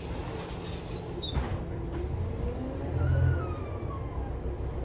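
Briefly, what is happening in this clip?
Scania K320UA articulated bus under way, heard from inside the passenger cabin.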